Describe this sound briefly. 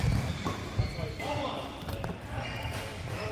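Badminton rally.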